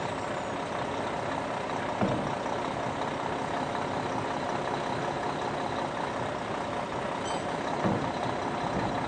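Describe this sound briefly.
Volvo FH truck's diesel engine running steadily while the truck is manoeuvred slowly onto levelling blocks.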